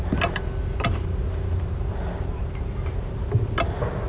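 A playground balance disc giving a few sharp clicks and knocks as someone stands on it and shifts weight: a quick pair near the start, another about a second in, then a dull knock and a click near the end, over a steady low rumble.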